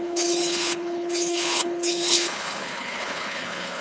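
Bandsaw cutting white-mahogany slats: a steady motor hum with the blade's rasp through the wood, in passes with short pauses between them. About two and a half seconds in, this gives way to the steadier running noise of an oscillating belt sander.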